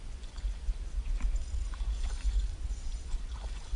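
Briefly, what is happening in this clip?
Wind rumbling on the microphone, with several short splashes from a hooked pickerel thrashing at the surface.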